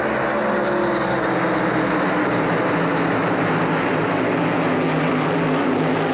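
NASCAR Cup Series stock cars' V8 engines racing past on the oval, a loud continuous engine roar. The engine notes slide down in pitch as cars go by, and more cars arrive through it.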